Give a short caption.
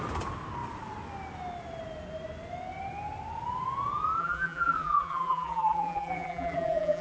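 Fire engine siren wailing.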